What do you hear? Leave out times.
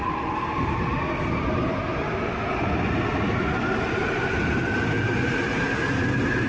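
Seoul Subway Line 7 electric train pulling away from the station. Its traction-motor whine rises steadily in pitch as it speeds up, over the low rumble of the wheels.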